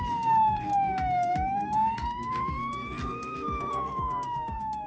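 Siren of a VMER emergency medical car in a slow wail, one tone rising and falling about every three and a half seconds, heard from inside the car. A steady low thumping beat runs underneath.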